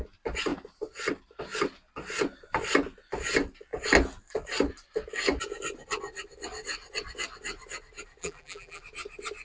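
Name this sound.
hand tool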